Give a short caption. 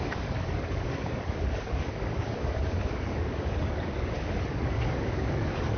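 Steady low rushing roar of a river in flood heard at a distance, growing slowly louder.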